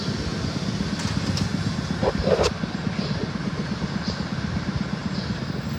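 A vehicle engine running steadily with a low pulsing rumble, with short high chirps now and then and a brief louder sound with a click about two and a half seconds in.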